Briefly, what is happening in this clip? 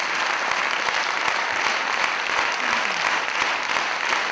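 Theatre audience applauding.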